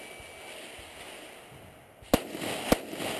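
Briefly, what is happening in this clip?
AR-15-style semi-automatic rifle fired in three quick strings of shots, roughly a dozen sharp reports in each, with short pauses between strings.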